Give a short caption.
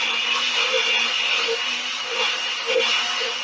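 Countertop blender running, churning a chocolate-and-egg mixture as hot coffee is streamed in through the lid opening.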